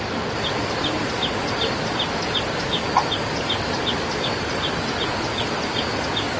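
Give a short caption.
Insects chirping outdoors.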